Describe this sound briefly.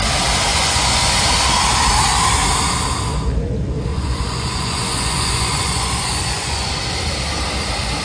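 Heavy ocean surf breaking and churning over lava rocks, a continuous rushing hiss of waves and spray, with wind rumbling on the microphone.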